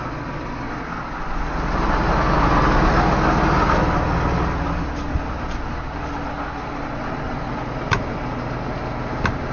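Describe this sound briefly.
Tractor diesel engine idling steadily. Over it come sharp metallic clicks as the grain drill's seed-rate adjustment lever is moved.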